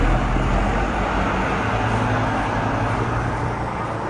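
Motorhome engine running at low speed as it rolls slowly across the lot, a steady low hum.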